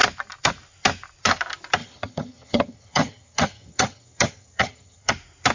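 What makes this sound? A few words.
chopping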